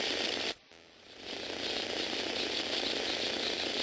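Lego Technic walking robot running: its Power Functions motor whirring and the plastic gears and leg linkages rattling steadily. The sound cuts out briefly about a second in, then builds back up.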